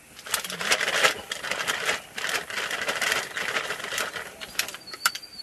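Plastic bag of shredded cheese crinkling and rustling as a hand digs into it and sprinkles the cheese. Near the end a thin high whistle slides slowly down in pitch.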